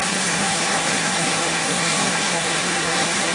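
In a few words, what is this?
car engine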